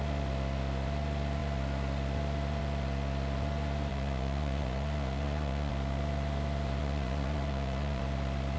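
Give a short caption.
Steady mechanical drone of a helicopter's engine and rotors, heard from inside the aircraft, with a constant whine over it.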